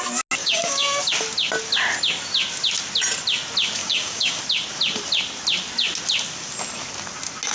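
A bird calling a long, even series of short notes, each falling in pitch, about three a second for some five seconds. Near the end come a few sharp clicks.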